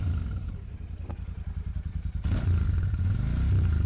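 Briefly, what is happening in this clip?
Royal Enfield Super Meteor 650's parallel-twin engine through its stock exhaust, running and being revved in repeated throttle blips.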